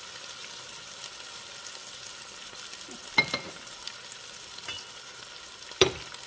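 Chuck roast sizzling steadily in hot olive oil in an enameled cast-iron Dutch oven. Two sharp knocks sound over it, one about halfway through and a louder one near the end.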